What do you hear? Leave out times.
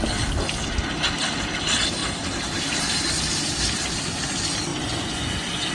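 Water running steadily out of a car engine's block as the cooling system is flushed through, the flush water now coming out clear.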